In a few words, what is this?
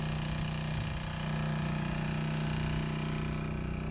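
engine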